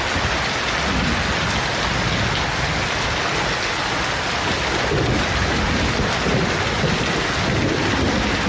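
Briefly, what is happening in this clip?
Steady rain falling on shrub leaves and a wet paved yard, a dense even hiss of drops.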